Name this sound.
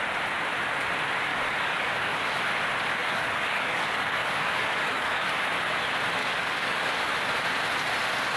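rain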